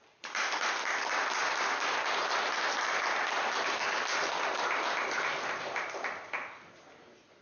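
A small group of people applauding. The clapping starts abruptly about half a second in, holds steady, and dies away about six seconds later.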